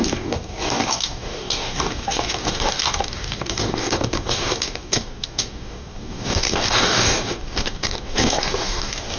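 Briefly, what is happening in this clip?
Utility knife cutting through packing tape and paper wrapping on a cardboard box: faint, irregular scraping and tearing with small clicks, and paper crinkling as the box is handled.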